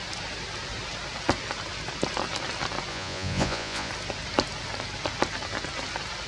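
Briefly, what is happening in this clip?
Steady rain falling on forest leaves.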